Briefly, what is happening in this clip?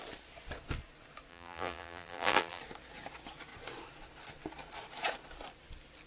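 Panini Select trading-card boxes being opened by hand, with their wrapped card packs handled: irregular crinkling, rustling and tearing with scattered sharp crackles.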